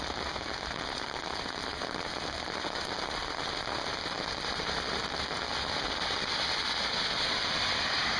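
Torrential rain pelting a flooded street: a dense hiss of drops on wet pavement and pooled water. It grows louder and steadier about two-thirds of the way through.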